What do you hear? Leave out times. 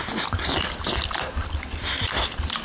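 Close-miked eating sounds of boiled dumplings in soup: irregular wet chewing and smacking.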